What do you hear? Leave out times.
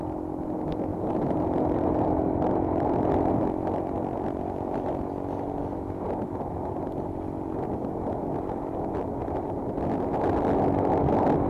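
Motorcycle engine running steadily at cruising speed under a low rumble of road and wind noise.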